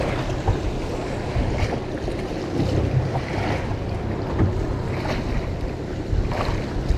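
Wind buffeting the microphone over the steady wash of the sea around a small boat, with a few faint knocks.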